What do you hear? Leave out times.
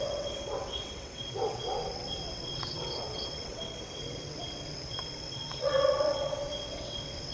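Night insect chorus: a cricket's steady pulsing trill.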